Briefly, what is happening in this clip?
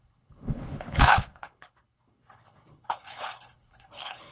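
Handling noises from small plastic toys and a plastic playset being moved about on a fleece blanket: scattered rustles, scrapes and knocks.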